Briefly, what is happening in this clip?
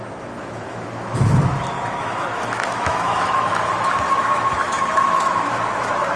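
Basketball thudding during free throws.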